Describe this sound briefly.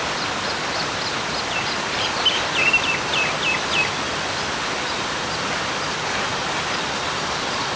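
Outdoor ambience with several birds calling over a steady hiss.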